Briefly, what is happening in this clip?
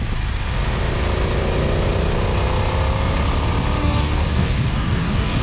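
Riding at speed on a wet road: heavy wind rumble on the microphone with a steady hiss of tyres on wet tarmac, under the BMW F900XR's 895 cc parallel-twin engine.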